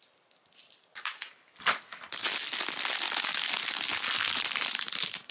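Paper or plastic being crinkled close by: a few light rustles and ticks at first, then dense continuous crinkling from about two seconds in that stops just before the end.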